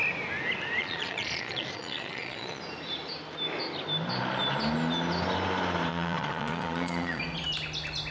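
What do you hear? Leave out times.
Woodland birds calling and singing.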